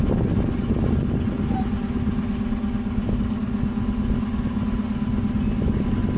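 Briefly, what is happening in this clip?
Passenger train coaches rolling slowly along the track.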